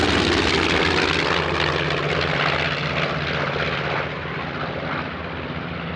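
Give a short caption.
Two piston-engined WWII fighters, the radial-engined Focke-Wulf Fw 190 A-8 and a V12-engined Spitfire, flying a low dogfight display. A loud close pass early on, its engine pitch falling as the aircraft go by.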